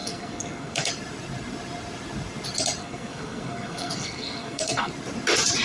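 A few faint, isolated computer mouse clicks, about a half, two and a half and four and a half seconds in, over near silence.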